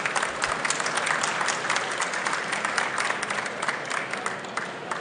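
Audience applauding: many hands clapping together, thinning out and fading near the end.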